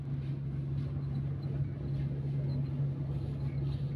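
Motorcycle tricycle's engine running with a steady low drone, holding an even speed with no revving.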